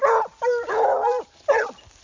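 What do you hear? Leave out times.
A dog yelping.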